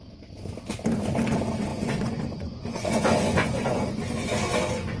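Burning charcoal dumped from a metal chimney starter onto a smoker's firebox grate: the hot coals clatter and rattle down with a crackling rush, starting about a second in and going on for several seconds.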